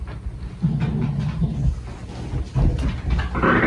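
A kitten calling: a low, quiet call about a second in, then a louder meow just before the end.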